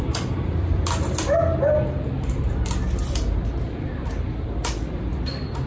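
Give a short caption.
Telescopic tripod legs being extended: several sharp plastic clicks as the leg flip-locks are snapped open.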